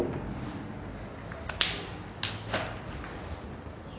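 Three sharp clicks within about a second, over a steady low room hum.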